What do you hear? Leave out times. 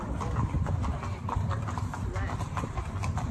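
Horse's hooves clip-clopping steadily as it pulls a carriage, with a continuous low rumble under the hoofbeats.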